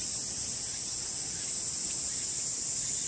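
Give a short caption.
A steady, high-pitched chorus of summer insects, shrilling without a break.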